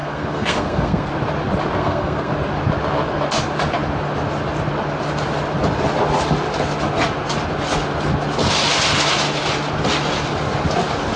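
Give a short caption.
Large cardboard shipping box being handled and shifted.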